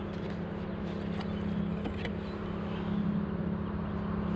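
Fishing reel's drag buzzing steadily as a hooked fish pulls line off it, getting a little louder about three seconds in.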